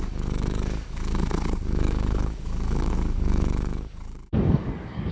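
Cat purring close to the microphone, a steady low rumble that swells and eases with each breath, about three breaths in all. A little before the end it stops abruptly, giving way to a different, quieter background with a brief low thump.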